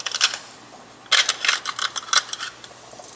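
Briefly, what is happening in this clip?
Small metal earrings and charms clinking and rattling in a clear plastic compartment organizer as fingers pick through them: a single click.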